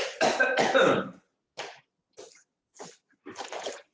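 A man coughing and clearing his throat in a fit: a dense run of loud coughs in the first second and a half, then several shorter, separate coughs.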